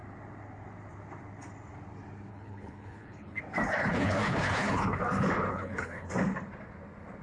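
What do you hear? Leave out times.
Heavy diesel engine running steadily with a low hum and a few faint clanks.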